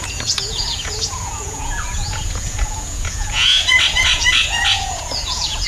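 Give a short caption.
Open-country bird calls: many short chirps and whistles throughout, over a steady high-pitched whine.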